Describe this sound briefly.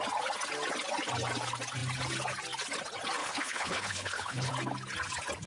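A hand swishing and scrubbing a plastic toy in a tub of soapy water: continuous splashing and sloshing.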